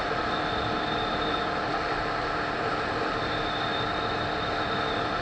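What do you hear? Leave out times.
Motorcycle engine through its exhaust pipes.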